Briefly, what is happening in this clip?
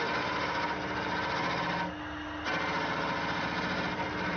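Wood lathe running with a steady hum while a hand-held turning chisel cuts the spinning pine vase, a continuous scraping hiss of the tool on the wood. The cutting breaks off briefly several times and comes back.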